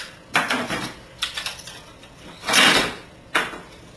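A few knocks and scrapes of things being handled against a wooden floor. The loudest is a longer scrape near three seconds in, with a sharp knock just after.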